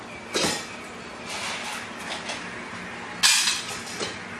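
Metal dog food bowls clinking and knocking as they are handled at a counter: a few sharp clatters, the loudest about three and a half seconds in.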